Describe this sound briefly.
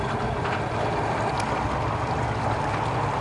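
Outboard boat motor idling steadily in the water, a low even hum with a few faint clicks.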